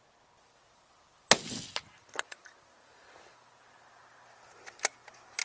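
A single gunshot from a coyote hunter's gun, one loud crack with a short echo about one and a half seconds in, followed by a few sharp clicks and knocks and another cluster of clicks near the end.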